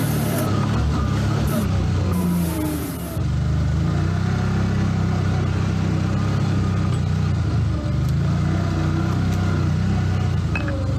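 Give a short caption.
CFMoto CForce 1000 ATV's V-twin engine running while riding, its revs rising and falling throughout, with brief lulls a few times.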